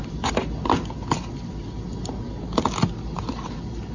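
Handling and opening a small cardboard diecast-car box (Kaido House): a few scattered sharp taps and clicks of the card and its flap, the loudest about a second in and a pair near three seconds.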